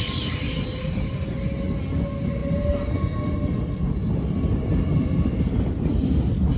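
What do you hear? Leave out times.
Hull Trains Class 802 'Paragon' train moving along the platform. Its wheels on the rails make a steady rumble.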